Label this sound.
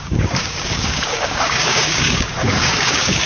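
water splashing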